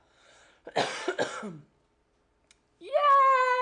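A woman coughs in a short fit about a second in, then lets out one long, drawn-out cheer of "yay!" near the end, its pitch dropping as it trails off.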